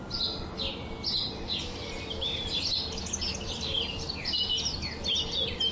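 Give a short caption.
A group of house sparrows chirping.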